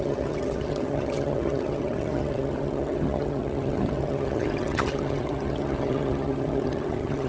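Boat motor running with a steady, even hum, with wind rumbling on the microphone.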